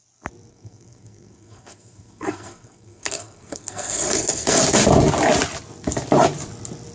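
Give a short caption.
Packing tape being ripped off the seam of a large cardboard box.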